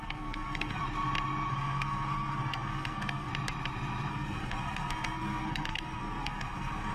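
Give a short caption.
Mercedes-Benz Vito van driving: steady engine and road noise with a faint whine that wavers slightly in pitch.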